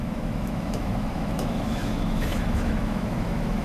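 Steady low rumble of background noise, with a few faint clicks.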